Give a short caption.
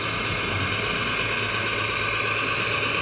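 Radio-controlled three-axle model dump truck driving, its electric drive giving a steady whine over a constant hum and hiss.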